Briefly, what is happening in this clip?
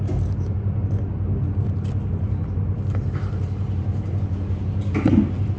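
Steady low mechanical hum with a few light clicks and clinks.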